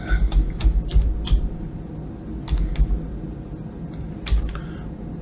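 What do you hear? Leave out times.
Typing on a computer keyboard: irregular short runs of keystrokes with pauses between them.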